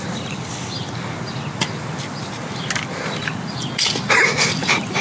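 Toy blaster being fired: a faint click about two seconds in, then a sharp, louder click about four seconds in, followed briefly by a short rustling noise.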